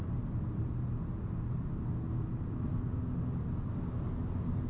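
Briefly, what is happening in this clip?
Steady cruising drone of a 2022 Fiat 500 1.0 mild-hybrid three-cylinder at motorway speed, engine, tyre and wind noise blended into one low, even rumble.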